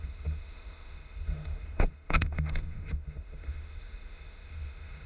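Wind buffeting the camera's microphone as an inflatable banana boat is towed at speed over choppy sea, a steady low rumble. About two seconds in, a quick run of sharp hits breaks through.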